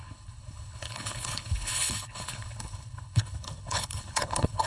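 Hands working on a clutch master cylinder and its hydraulic fitting under a truck's dashboard: scattered small clicks and taps, with a few sharper metallic clinks about four seconds in, over a steady low hum.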